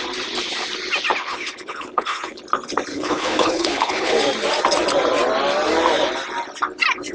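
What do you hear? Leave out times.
Scraping of wet concrete being hand-mixed and worked on a slab, in irregular strokes.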